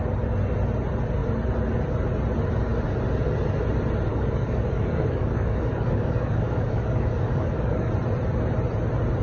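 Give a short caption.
Steady low rumble of a car's engine and tyre noise, heard from inside the cabin while the car drives along a highway.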